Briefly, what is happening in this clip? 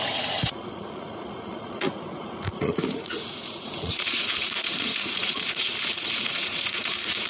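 Food sizzling and frying in hot oil in a non-stick wok, stirred with a spatula, heard in several stretches broken by cuts.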